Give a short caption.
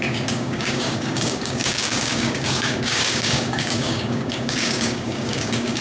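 Boston terrier puppies shuffling and pawing about on blankets and a plush toy: irregular soft rustling and scratching, over a steady low hum.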